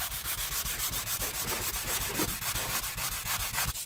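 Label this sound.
hand sanding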